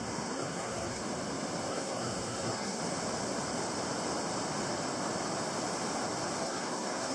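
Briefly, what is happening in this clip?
Ocean surf: a steady rush of breaking waves and foaming white water, with no separate crashes standing out.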